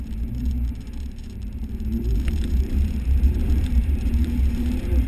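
Jeep Wrangler's engine running as it drives, a low rumble that grows louder about two seconds in, its pitch wavering as the throttle changes.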